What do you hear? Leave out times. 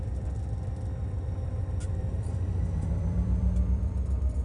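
Southern Railway diesel locomotive No. 2601 passing close at low speed, its diesel engine running with a low throb, a steady high whine above it and occasional sharp clicks.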